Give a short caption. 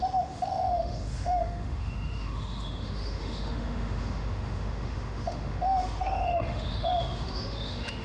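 A dove cooing.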